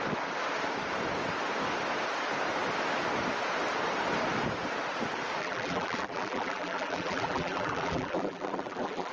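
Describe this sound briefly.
Steady rush of river water pouring over a low concrete weir, with occasional wind buffeting on the microphone.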